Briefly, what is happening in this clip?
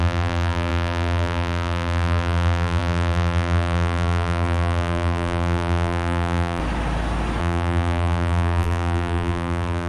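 Diesel engine of a Hoa Mai truck loaded with acacia logs, running steadily as the truck crawls along a steep, muddy hillside track close by.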